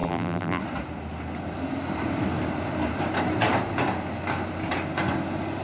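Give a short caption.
CAT 320C excavator with a Mercedes-Benz 366 inline-six diesel running steadily under digging load. Repeated sharp clanks and knocks of the steel bucket striking and scraping rock come at irregular intervals throughout.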